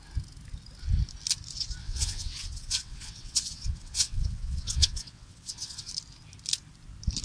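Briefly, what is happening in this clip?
Wet cast net handled over mud: a run of small clicks and clinks from the net's lead sinkers and mesh, with squelches of mud, thinning out after about half way.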